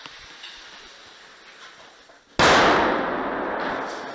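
A single very loud bang about two-thirds of the way in, like an airsoft pyrotechnic grenade going off at close range, followed by a noisy tail that fades over about two seconds.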